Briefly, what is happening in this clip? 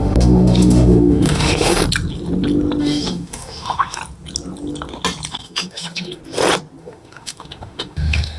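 Close-miked eating of bakso aci with noodles in broth: chewing and slurping, with many short sharp clicks of metal spoons against a ceramic bowl.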